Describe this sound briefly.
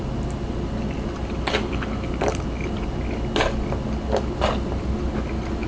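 A man chewing a mouthful of noodles.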